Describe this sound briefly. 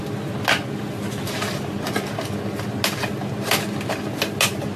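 Sharp, irregular plastic clicks and knocks as cleaned tackle box drawers are handled and slid back into the box, over a steady low hum.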